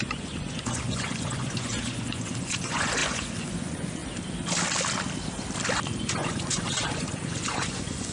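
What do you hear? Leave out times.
Hands splashing and sloshing in shallow muddy water while feeling through the mud for eels, in short irregular splashes.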